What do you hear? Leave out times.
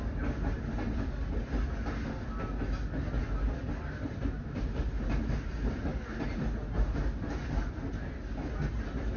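Caboose rolling along the track as it is shoved by a locomotive: a steady rumble of steel wheels running on the rails.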